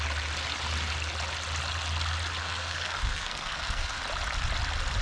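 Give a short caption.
Steady rush of flowing water from a mountain stream or waterfall.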